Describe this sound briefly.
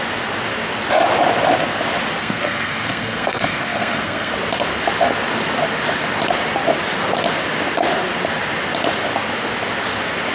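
Computer mouse clicking at irregular intervals, a few of the clicks sharper and louder than the rest, over a steady background hiss.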